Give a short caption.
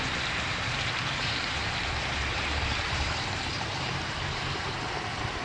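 Pork ribs simmering in sauce in a wok over medium heat, a steady soft hiss of bubbling with a low hum underneath.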